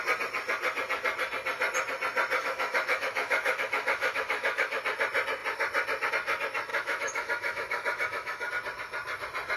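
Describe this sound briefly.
Steam-locomotive chuffing from a SoundTraxx Blunami steam sound decoder, played through the tender speaker of a G-scale Aristocraft C-16 model locomotive.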